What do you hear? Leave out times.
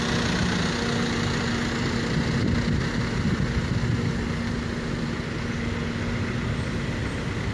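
Road traffic in a slow jam: cars, trucks and motorcycles idling and creeping along, engines running with a steady low rumble.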